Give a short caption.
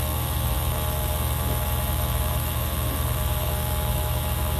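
Tattoo machine running with a faint steady buzz as it lines a stencil on practice skin.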